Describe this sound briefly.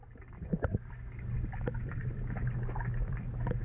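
Muffled underwater sound of a swimming pool, picked up by a submerged action camera: a steady low hum with many scattered clicks and crackles.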